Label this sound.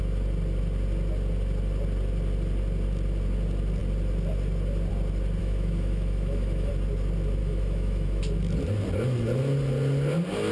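car engine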